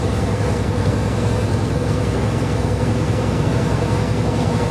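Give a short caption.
Cabin sound of a KiHa 40 series diesel railcar under way.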